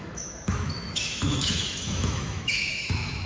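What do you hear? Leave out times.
Basketball dribbled on a hardwood gym floor, an irregular run of thuds that echo around a large hall, with brief high squeaks of sneakers on the court in between.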